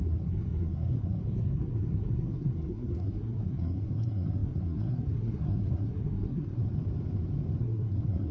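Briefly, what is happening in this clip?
Jet airliner engines at takeoff thrust.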